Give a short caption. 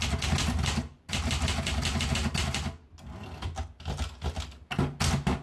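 Triumph Tippa manual portable typewriter being typed on.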